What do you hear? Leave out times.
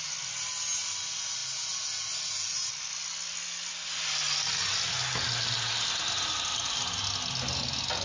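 An abrasive power tool grinding metal in long runs, with a few short breaks where it stops and starts again.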